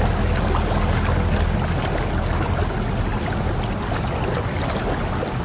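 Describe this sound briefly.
Waterfall: a steady rush of falling water.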